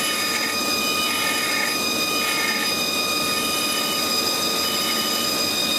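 Haas TL-3 CNC lathe spindle turning an aluminium bar, with a steady high whine over a dense hiss. An abrasive pad is held by hand against the spinning part to polish it, adding a scrubbing hiss that comes and goes in the first few seconds.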